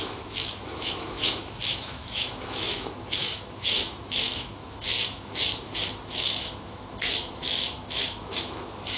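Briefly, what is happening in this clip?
Gillette Superspeed double-edge safety razor with a new Polsilver Super Iridium blade scraping through stubble and lather in short repeated strokes.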